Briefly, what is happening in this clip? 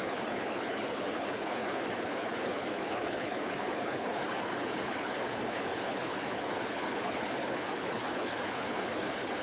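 River floodwater pouring over a dam spillway and churning in the pool below: a loud, steady, unbroken rush of water.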